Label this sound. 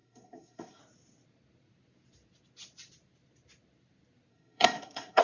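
ping-pong ball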